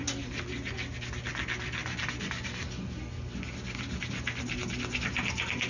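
Small carving knife making short scraping and shaving strokes across a green sugar maple spoon: the final finishing cuts. The strokes come in a quicker, louder run near the end.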